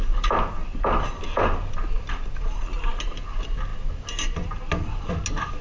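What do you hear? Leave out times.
Steel hammer driving nails into wood framing.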